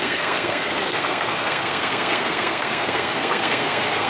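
Steady, even outdoor hiss with a few faint ticks in it.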